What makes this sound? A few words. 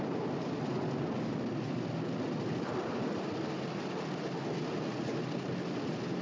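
thunderstorm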